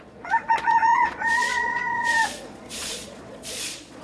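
A rooster crowing once: a choppy opening that runs into one long held note lasting about two seconds. Short swishing, hiss-like noises repeat during and after the crow.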